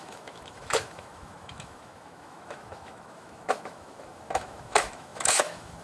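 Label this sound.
dart blaster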